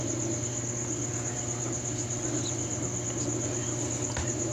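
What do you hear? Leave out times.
A cricket trilling without a break, a steady high-pitched chirr over a low, steady hum.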